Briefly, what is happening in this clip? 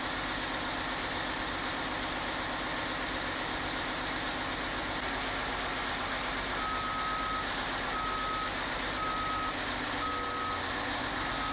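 1985 Peterbilt dump truck's Detroit Diesel 8V92 two-stroke V8 running steadily.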